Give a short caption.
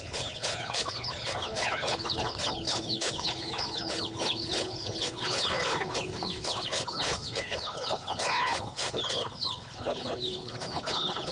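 A flock of chickens clucking and peeping, many short high calls overlapping continuously, with frequent light ticks mixed in.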